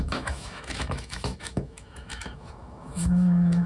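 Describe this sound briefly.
Stiff pages of a sticker book being flipped and handled: paper rustling with scattered soft taps and clicks.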